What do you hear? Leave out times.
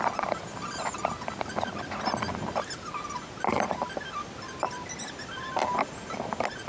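Sporadic clicks and light knocks of wooden box parts and tools handled on a workbench during a glue-up.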